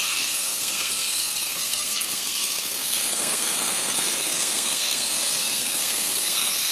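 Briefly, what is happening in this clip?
CNC plasma cutter torch cutting aluminium plate at 30 amps, a steady hiss of air and arc.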